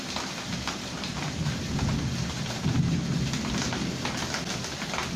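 Heavy rain falling: a steady hiss with scattered close drop hits. A low rumble swells about one and a half seconds in, is loudest around the middle, then eases off.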